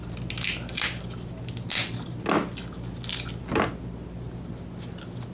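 Close-miked crunching and cracking of an oven-baked king crab leg whose shell has gone crispy, as it is broken open and bitten: about six sharp, crisp crunches over the first four seconds.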